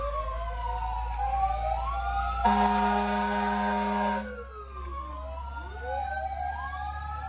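Fire truck siren wailing, its overlapping tones rising and falling, over the low rumble of the truck's engine. About two and a half seconds in, a horn blasts for nearly two seconds and is the loudest sound.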